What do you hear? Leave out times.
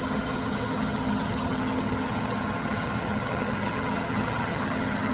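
Caterpillar 140G motor grader's diesel engine running steadily while the grader pushes gravel with its blade.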